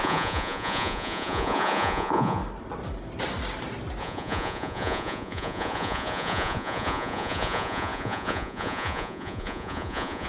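Aluminium foil pulled and torn from its box, loudest about one and a half seconds in, then crinkling and rustling irregularly as the sheet is folded and crimped around the edge of a baking pan.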